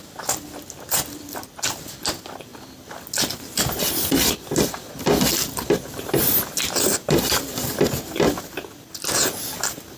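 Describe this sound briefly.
Close-miked eating by hand, with wet chewing, lip smacks and finger sucking over a mouthful of rice and fried egg. It comes as many sharp little clicks and smacks in bursts.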